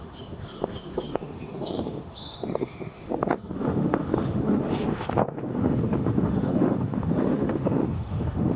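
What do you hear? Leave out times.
Footsteps walking across a lawn and into dry leaves and undergrowth: irregular steps with rustling and brushing, heavy on the low end.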